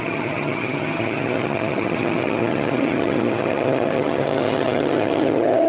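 SkyTrain train running near the station, a steady rumble that grows gradually louder.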